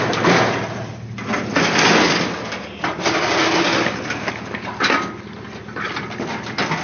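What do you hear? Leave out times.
Gas grill being wheeled over pavement and loaded onto a trailer.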